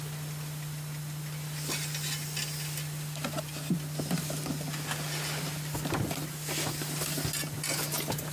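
Scattered clicks and light knocks over a steady low hum, the knocks coming most thickly in the second half: handling noise from someone moving with the camera in a cramped space.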